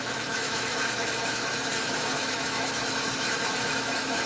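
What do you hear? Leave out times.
Metal lathe running with a steady gear whine while the tool cuts and deburrs steel bar stock.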